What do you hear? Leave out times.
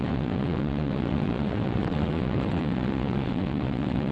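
Steady low rumbling background noise at an even level.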